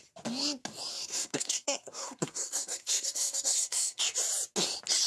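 A boy beatboxing: a quick run of mouth clicks, pops and hissing hi-hat sounds, with a few short voiced notes.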